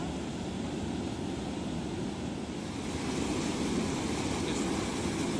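Steady rush of white water pouring over a low river weir, louder from about three seconds in.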